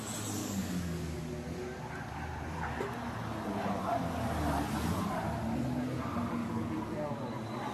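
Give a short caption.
Race cars running past on a street circuit, their engines rising and falling in pitch several times as they go by, over a steady background of voices.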